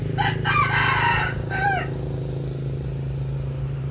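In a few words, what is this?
rooster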